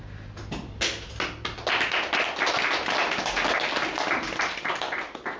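Small audience applauding: a few scattered claps about a second in grow into steady clapping that dies away near the end.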